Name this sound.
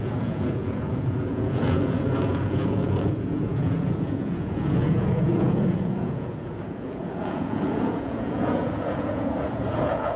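jet engine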